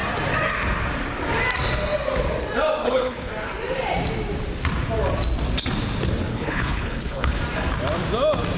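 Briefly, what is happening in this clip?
Basketball game on a hardwood gym floor: the ball bouncing on the boards and sneakers squeaking in many short high chirps, with voices of players and spectators, all echoing in the large hall.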